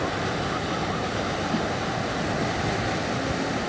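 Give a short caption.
Ocean surf breaking over a rocky reef and shore: a steady wash of waves.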